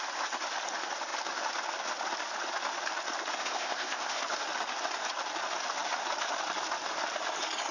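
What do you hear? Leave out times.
Heavy stream of water gushing steadily from a PVC irrigation pipe, splashing onto the grass and into a metal colander basin as raw chicken pieces are rinsed in it.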